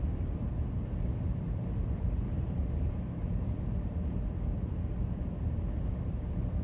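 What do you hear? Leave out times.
Steady engine and road noise inside a semi-truck cab at highway speed, heaviest in the low end, with a faint tick or two.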